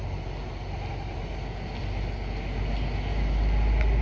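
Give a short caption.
Hino 500 flatbed truck's diesel engine pulling up a steep climb as it approaches, growing louder.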